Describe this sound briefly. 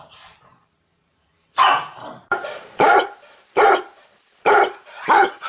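Dogs barking.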